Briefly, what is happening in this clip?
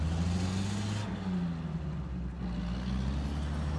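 UAZ-469 off-roader's engine revving up and down again and again as it works in deep mud, with two long surges of hiss from the tyres spinning and throwing mud.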